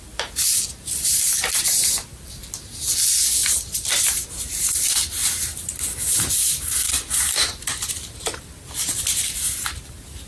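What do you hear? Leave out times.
Origami paper rustling and crinkling under the fingers as the partly folded model is folded corner to corner and its creases are pressed flat. It comes as an uneven string of short, crisp scrapes and crackles.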